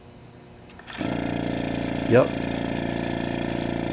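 General Electric CG ball-top refrigerator compressor, its dome cut open, switched on about a second in and running with a steady hum and a rapid, even clatter. It is starting unloaded, the hydraulic unloader holding the suction reed open with no compression until oil pressure builds.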